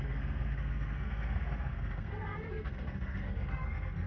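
An Audi S2 coupé and a Pontiac Trans Am idling side by side at a drag-race start line: a steady low engine rumble that turns uneven and pulsing about a second in. Faint voices sound under it.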